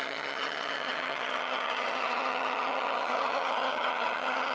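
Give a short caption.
Radio-controlled Mercedes-Benz Arocs 6x6 model truck running as it hauls a loaded trailer: a steady mechanical drone with several held tones.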